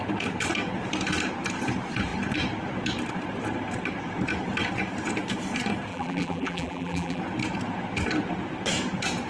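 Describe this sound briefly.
Felt-tip markers on paper laid on a wooden tabletop: an irregular run of light taps and ticks as short strokes are drawn and markers are handled and capped.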